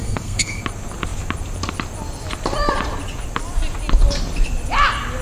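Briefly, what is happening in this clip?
Tennis balls struck by rackets and bouncing on a hard court during a rally.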